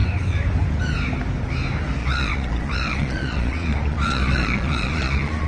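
Several crows cawing, a quick run of harsh calls that overlap one another throughout, over a steady low rumble.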